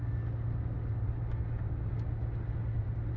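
Mercedes-Benz Actros truck running down the road: a steady low engine drone under tyre and road noise, with a couple of faint clicks about one and a half seconds in.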